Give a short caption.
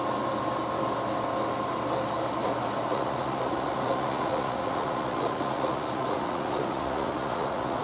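Ballpoint pen scratching on paper in rapid repeated strokes, drawing close-set hatching lines in one direction.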